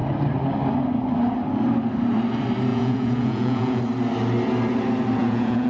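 A pack of wingless sprint car engines running loud and steady as the cars circle the dirt speedway together.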